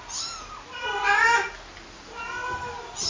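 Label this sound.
kitten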